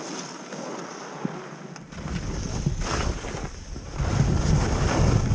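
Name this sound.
wind noise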